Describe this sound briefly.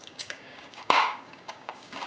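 Stiff clear plastic clamshell packaging with sharpening discs inside being handled and pressed shut: a run of clicks, crackles and small knocks.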